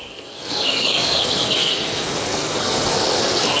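Outdoor nature ambience: a steady noisy background with birds chirping, most clearly from about a second in.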